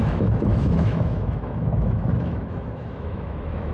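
A semi-trailer truck drives past at close range and pulls away, its engine and tyre rumble fading as it goes.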